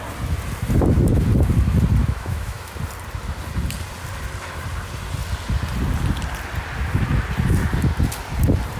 Sound effects > Vehicles
Montées Mont Rose
Density, Marseille, urban